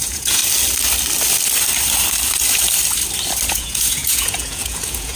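Dry straw and twigs crackling and rustling underfoot, with many scattered sharp snaps, as a water buffalo walks down a littered bank to the water's edge. The rustling starts about half a second in and thins out near the end.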